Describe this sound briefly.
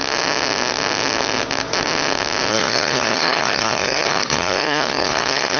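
MIG welding arc from an Everlast Cyclone 200e running solid wire at 19 volts and 340 inches per minute wire feed, laying an open-butt root pass on bevelled 3/8-inch steel plate.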